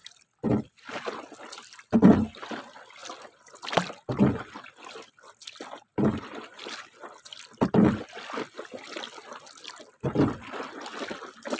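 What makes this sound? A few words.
paddle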